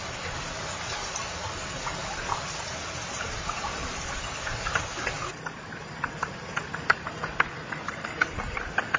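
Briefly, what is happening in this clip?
Shallow stream trickling over stones, a steady running-water hiss.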